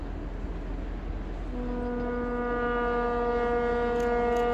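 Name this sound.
locomotive horn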